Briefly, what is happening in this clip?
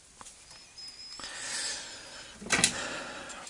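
A few sharp clicks and knocks of small objects being handled on a workbench.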